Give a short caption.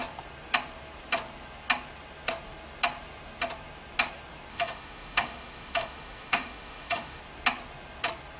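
Grandfather clock ticking steadily.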